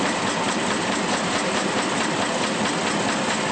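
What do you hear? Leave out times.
Shaking table running: a loud, steady mechanical clatter from its reciprocating drive head, knocking in a fast, even rhythm as it shakes the deck.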